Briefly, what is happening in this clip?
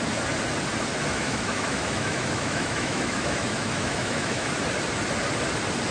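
Waterfall: water falling and cascading over rocks in a steady, even rush.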